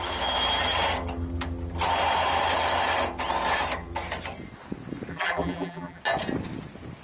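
A small engine runs with a steady hum, broken by two loud, harsh hissing bursts of power-tool noise, and stops about four seconds in. Scattered knocks and scrapes of a shovel digging into soil follow.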